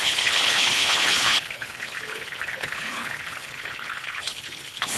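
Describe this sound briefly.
Food stir-frying in a wok.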